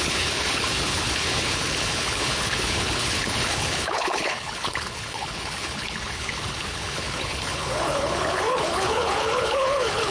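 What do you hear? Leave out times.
RGT EX86100 V2 RC crawler driving through shallow muddy creek water, with water splashing and trickling around its tyres.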